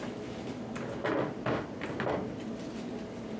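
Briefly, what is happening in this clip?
Fresh leafy greens rustling and crackling as they are handled, torn apart and dropped into a glass bowl, in irregular bursts with short pauses between them.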